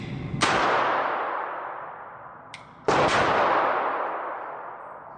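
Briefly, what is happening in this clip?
Five .22 gunshots from a Cobray Pocket Pal over-under revolver, irregularly spaced, each ringing out into a long echo in the indoor range.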